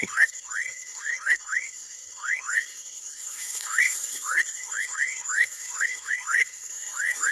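Frog calling: short chirps that each rise quickly in pitch, often in quick pairs, about twenty of them, over a steady high whine.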